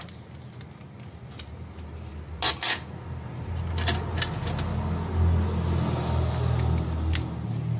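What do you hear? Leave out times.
Scattered clicks and taps of a Micromax keypad phone's plastic casing being pried apart with a metal pry tool and worked with a small screwdriver.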